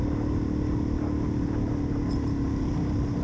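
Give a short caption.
Single-cylinder four-stroke dual-sport motorcycle engine running under way on a gravel road, with wind rush over the microphone.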